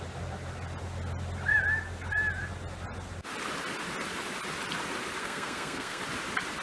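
A steady low hum with two short high chirps, then, after a cut about three seconds in, a steady rush of water flowing in a sheet down wide stone steps.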